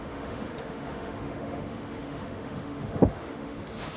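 Wind buffeting the microphone at the waterside, with a faint steady hum underneath that stops just before the end. One loud thump about three seconds in.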